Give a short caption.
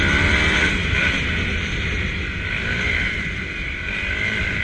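Honda CRF250L's single-cylinder engine running under way on a gravel track, its revs rising and falling over and over as the throttle is opened and eased off.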